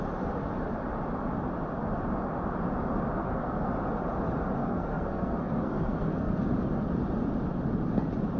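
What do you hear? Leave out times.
Steady wind rush on the microphone and road noise from riding a bicycle along a city street, with car traffic around.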